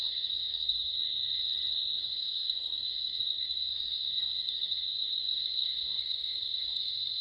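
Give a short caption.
Night chorus of crickets: a steady, unbroken high-pitched trill at one pitch, with faint short calls scattered beneath it.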